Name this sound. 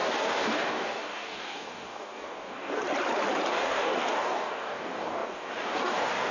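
sea waves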